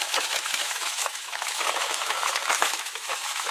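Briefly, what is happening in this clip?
Plastic packing wrap crinkling and rustling as it is handled and pulled out of a cardboard box, with scattered sharp clicks.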